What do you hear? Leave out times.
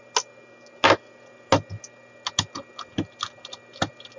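Clicks and light knocks of a small plastic radio case being handled and opened with a screwdriver.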